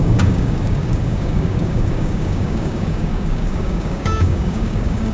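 Recorded rain ambience: steady rainfall with a low rumble of thunder, and a few sharp clicks about half a second in and near the end.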